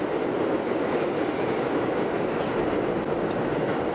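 New York City subway car running along the track: a loud, steady rumble and rattle of wheels on rail. Two brief faint high hisses come in the second half.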